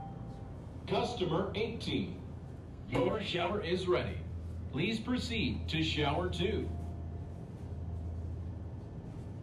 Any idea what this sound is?
Sound effects > Human sounds and actions
"Your Shower Is Ready" intercom voice at Truck Stop
Sound of pre-recorded voice at truck stop, advising customer that their "shower is ready". Recorded at Love’s in Providence Forge, Virginia.
gas-station, intercom, petrol, pre-recorded, rest-stop, shower, truck-stop, voice